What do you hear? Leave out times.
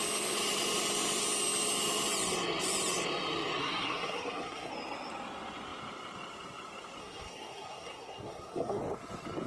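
Electric servo of a 1/14 RC dump truck whining steadily as it tips the steel bed under a full load of dirt.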